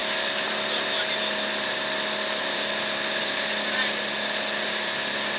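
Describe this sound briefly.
Outrigger boat's engine running steadily under way, a constant-pitched drone that holds the same level throughout.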